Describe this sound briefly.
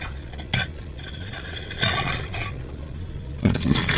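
A car's engine running at low speed under clusters of sharp crackles and crunches as its tyre rolls over and crushes objects.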